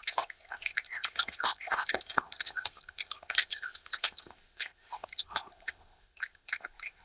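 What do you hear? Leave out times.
A cat eating raw beef slices from a plate, heard close up: a fast run of wet chewing and smacking clicks.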